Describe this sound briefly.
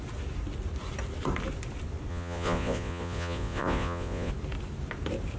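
Carving knife cutting basswood in short, controlled strokes.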